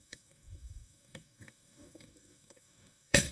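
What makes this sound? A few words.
lock vise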